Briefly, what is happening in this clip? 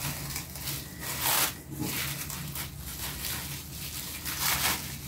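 Plastic cling film crinkling and rustling faintly and irregularly as it is gathered and twisted shut around a ball of salad.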